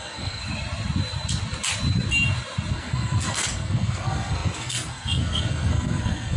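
A few sharp metallic clicks and taps from work on a motorcycle engine's clutch cover, over a continuous, uneven low rumble of a motor vehicle engine running.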